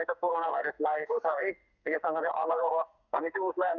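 A man speaking over a telephone line, his voice thin and cut off at the top.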